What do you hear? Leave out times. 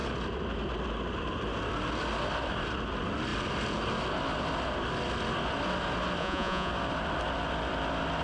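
The 410-cubic-inch V8 of a USAC non-wing sprint car, heard onboard, running hard and loud without a break. Its pitch rises and falls with the throttle through the turns.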